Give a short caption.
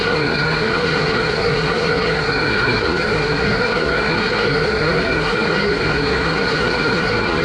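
Syma X5C-1 quadcopter's four small brushed motors and propellers whining steadily in flight, heard close-up through its onboard camera.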